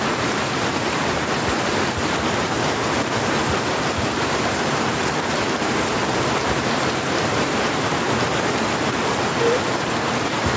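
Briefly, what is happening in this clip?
Heavy rain pouring steadily onto a flooded yard, splashing into standing water.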